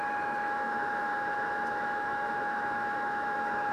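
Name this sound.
angle grinder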